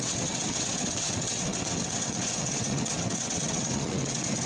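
Wire shopping cart rolling across a store floor with a steady rattle.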